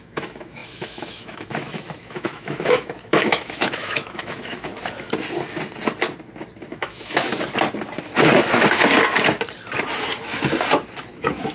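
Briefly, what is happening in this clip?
Cardboard board-game box being opened and unpacked: scattered clicks, taps and scrapes of cardboard and plastic game pieces.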